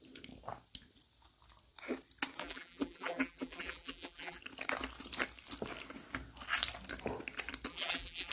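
Close-miked chewing of baked lasagna: a steady run of wet mouth clicks and smacks, briefly sparser about one and a half seconds in and denser in the second half.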